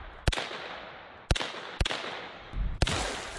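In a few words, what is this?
rifle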